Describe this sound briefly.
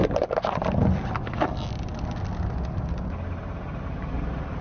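Car engine running at a slow crawl, with tyre noise on asphalt.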